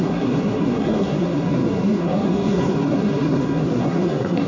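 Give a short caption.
Steady rumble of busy city road traffic: cars, buses and trucks passing.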